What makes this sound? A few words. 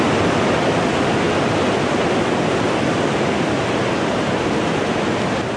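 floodwater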